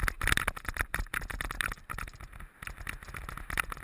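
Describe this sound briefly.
Mountain bike ridden fast over rough ground: a constant clatter of knocks and rattles from the bike over a steady rumble of tyre and wind noise.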